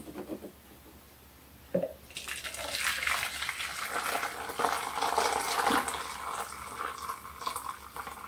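Just-boiled water poured from an electric kettle into a plastic measuring cup: a light knock about two seconds in, then a faint, steady splashing stream filling the cup until near the end.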